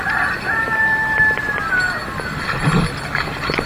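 A faint, drawn-out high call held at one pitch for about a second and a half and falling off at the end, followed by a few light knocks, the strongest near the end.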